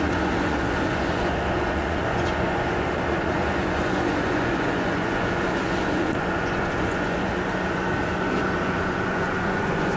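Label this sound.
ambient noise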